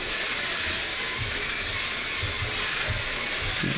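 Slot car running laps on a home road-course track, heard faintly as a steady hiss over low room noise.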